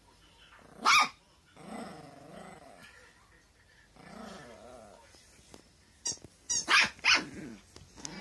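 Teacup poodle barking: one loud sharp bark about half a second in, two low drawn-out growls, then four or five quick barks near the end. It is demand barking, begging for a toy to be thrown.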